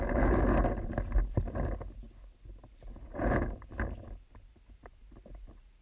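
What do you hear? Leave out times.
Paintball gunfire.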